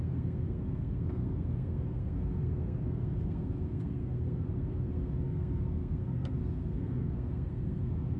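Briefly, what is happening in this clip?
Airbus A320-214 cabin noise at a window seat in flight: the steady low rumble of its CFM56 engines and the airflow past the fuselage.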